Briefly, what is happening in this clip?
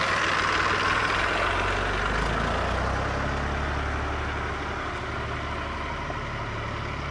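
1967 IHC 423 tractor's diesel engine running as the tractor drives past.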